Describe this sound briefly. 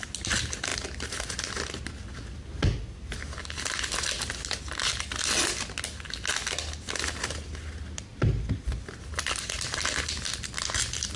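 Topps Allen & Ginter baseball card pack wrappers being torn open and crinkled by hand, in repeated bursts pack after pack, with a few soft knocks in between.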